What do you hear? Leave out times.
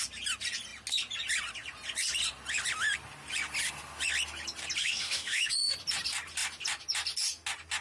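Female budgerigar chattering close up: a rapid run of chirps, clicks and short squawks, with a couple of brief lulls.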